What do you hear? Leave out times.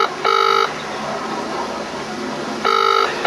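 Telephone ringback tone heard through a mobile phone's speaker.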